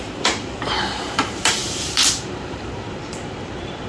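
A thin plastic water bottle crackling and clicking as it is handled and passed into a toddler's hands: four sharp clicks over about two seconds, the loudest a little after two seconds in, then quiet room tone.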